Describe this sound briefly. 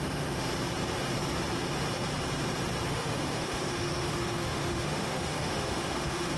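Large drum fan running steadily: a constant rush of air with a steady motor hum and a few fixed whining tones.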